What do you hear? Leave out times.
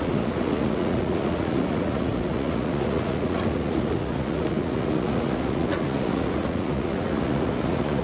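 Metro escalator running steadily.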